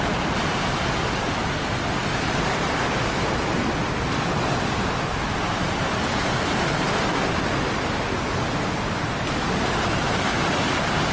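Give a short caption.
Wind and river waves.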